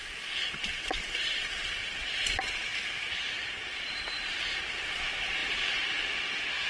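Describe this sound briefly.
Mountain bike rolling down a dirt forest trail over a steady high hiss.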